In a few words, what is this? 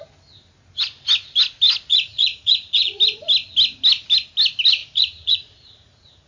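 duckling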